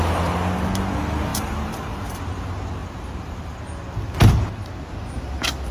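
A car door slammed shut once, a single sharp bang about four seconds in, over a low steady street rumble.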